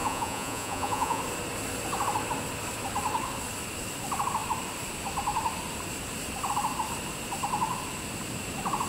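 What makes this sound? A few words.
animal call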